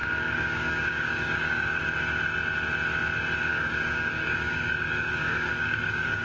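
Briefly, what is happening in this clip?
Off-road Trophy Lite race truck's engine running at steady high revs while driving at speed.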